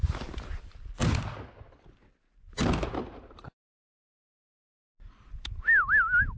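Two shotgun shots about a second and a half apart, each with a short echoing tail, the second the louder. Near the end comes a short warbling whistle.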